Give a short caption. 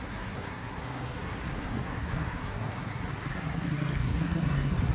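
Steady traffic on a rain-wet multi-lane road: car engines and tyres running on the wet pavement.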